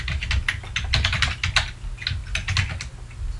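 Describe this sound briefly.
A few separate clicks.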